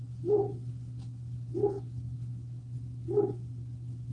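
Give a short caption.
A dog barking.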